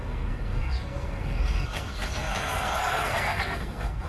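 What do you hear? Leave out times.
Small electric RC buggy with a 390 brushed motor running on asphalt.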